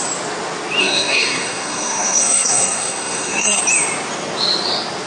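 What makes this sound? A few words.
songbird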